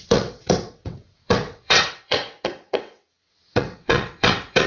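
Hammer blows, about three a second with a short pause about three seconds in, knocking on a Suzuki Vinson ATV engine's stuck CVT housing to break it loose from the case.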